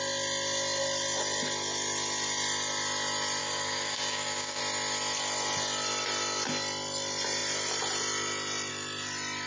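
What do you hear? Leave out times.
A steady buzzing hum made of many even tones.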